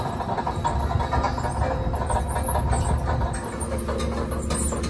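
Tracked skid steer's engine running steadily, with some light rattling and clicking in the last couple of seconds.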